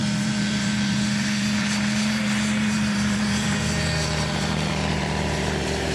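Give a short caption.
Two-stroke Rotax 532 engine of a MiFyter biplane running at full power with the propeller buzzing on the takeoff run.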